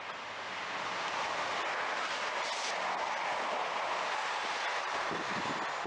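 Class 166 Turbo diesel multiple unit passing close by at speed. The rushing noise builds to a loud peak about two to four seconds in, then fades as it goes away, with a few wheel clacks over the rail joints near the end.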